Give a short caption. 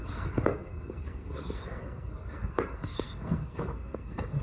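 Two Cavalier King Charles Spaniel puppies tugging and chewing a plush frog toy: soft scuffling and mouthing sounds.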